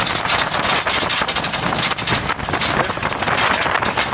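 Open-sided Land Rover Defender jolting and rattling over a rough, rocky dirt track, with many quick knocks and wind buffeting the microphone.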